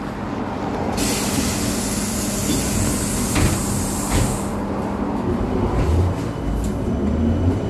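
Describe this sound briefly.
Interior of a VMZ-5298.01 Avangard trolleybus: an air hiss and a couple of knocks while it stands at the stop.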